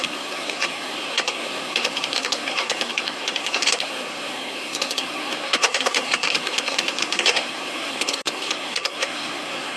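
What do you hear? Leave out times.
Typing on a laptop keyboard.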